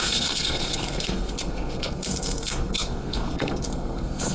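Close-miked eating and food-handling sounds: irregular sharp clicks and crackles as chopsticks pick food and lettuce out of plastic containers and a lettuce wrap is brought to the mouth.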